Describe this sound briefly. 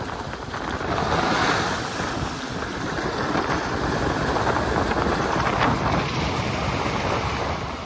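Supercharged Sea-Doo GTR jet ski churning water as it strains on a tow rope against a boat grounded on a sandbar, mixed with heavy wind noise on the microphone. The rushing noise swells and eases several times.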